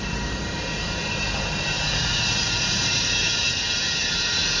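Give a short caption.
Union Pacific local freight train approaching, its diesel locomotive running with a steady low rumble.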